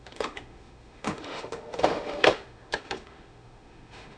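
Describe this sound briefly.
Stiff clear plastic blister packaging crackling and crinkling in irregular bursts as it is pried open and a plastic sleeve is pulled off a figure.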